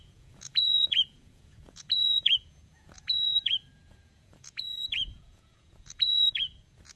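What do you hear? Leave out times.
A caged prenjak, a rufous-headed tailorbird, calling over and over.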